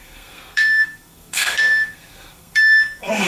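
Phone interval-timer app beeping three times, about a second apart, counting down the last seconds of a work interval. Between the beeps a man is breathing hard through a crunch exercise, and he lets out a short "oh" at the end.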